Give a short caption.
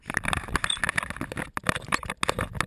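Rapid, irregular knocks, clicks and rustling from a handheld camera's microphone being handled and jostled as the camera is moved about.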